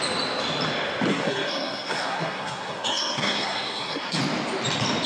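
Sneakers squeaking on a sports hall floor as players run and cut, many short high squeaks of varying pitch with scattered footfalls.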